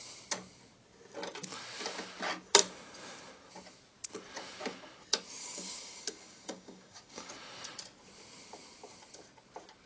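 Socket ratchet clicking in quick runs as a nut is worked loose on a mower's drive-side gear plate, with a few sharper metal knocks of the tools and parts.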